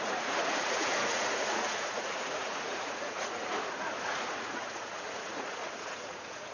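Steady rushing noise of harbour water and wind, easing a little toward the end.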